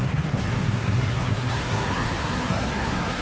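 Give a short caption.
Cars and motorbikes driving through a flooded street: a steady rush of tyre spray and moving water over a low rumble of engines.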